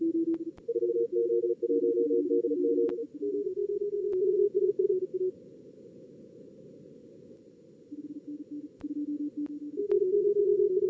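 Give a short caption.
Simulated Morse code (CW) contest signals from a logging program's practice mode: fast keyed beeps at two or three different low pitches, sometimes overlapping, over a steady hiss of band noise. There are short pauses of hiss alone and a few faint clicks.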